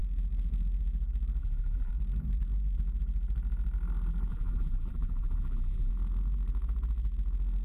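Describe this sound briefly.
Personal watercraft engine running at speed over choppy water.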